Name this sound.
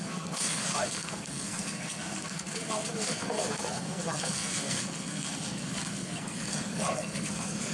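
monkey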